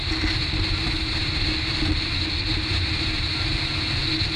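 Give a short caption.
Motorboat engine running at a steady drone under the rush of wind and churning river water as the boat runs fast over rapids. The sound drops out sharply and briefly a few times.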